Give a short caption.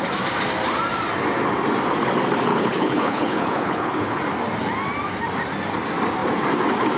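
Schwarzkopf Jet Star 3 steel roller coaster train running along its track: a steady, loud rumble of wheels on steel rails, with short high squeals now and then.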